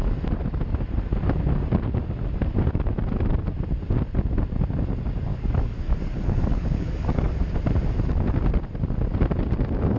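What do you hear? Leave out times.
Steady, heavy wind noise buffeting the microphone on a moving Honda Innova ANF125 step-through motorcycle, with its small single-cylinder four-stroke engine running underneath.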